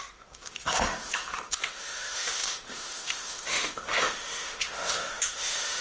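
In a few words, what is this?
eating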